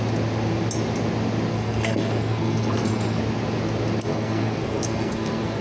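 Light metallic clinks of hand tools and bolts being handled against the aluminium EGR valve assembly, the sharpest about two seconds in and another near the end, over a steady electric motor hum.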